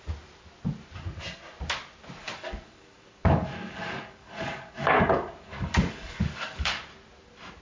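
Plywood cabinet panels handled and fitted together: a string of light wooden knocks and scrapes as a side panel is stood upright in the dado of the bottom panel. The loudest knocks come about three seconds in and again around five to six seconds in.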